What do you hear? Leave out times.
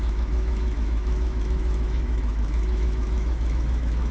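The V8 engine of an International Loadstar CO-1700 cab-over truck idling steadily.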